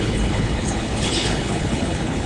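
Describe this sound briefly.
Steady low background rumble of motors or traffic, with no distinct event.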